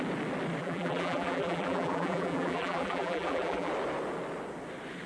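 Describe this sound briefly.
Rocket exploding in a fireball on the launch pad: a continuous heavy rumbling noise.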